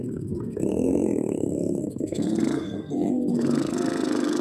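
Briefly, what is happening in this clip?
Dirt bike engine heard close up from its own handlebars, running at low revs with a pulsing hum.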